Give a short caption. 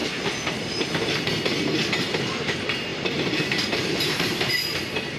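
Koki container flat wagons of a JR Freight train rolling past, a continuous loud rumble with the wheels clacking over the rails.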